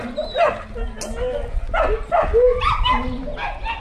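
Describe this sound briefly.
A pack of dogs barking repeatedly, short barks following one another in quick runs.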